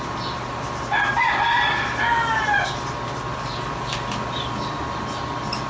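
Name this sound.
rooster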